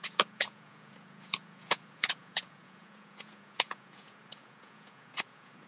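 Tarot cards being shuffled by hand: a dozen or so light, sharp clicks and snaps of card edges at irregular intervals.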